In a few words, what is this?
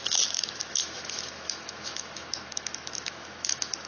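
card pack wrapper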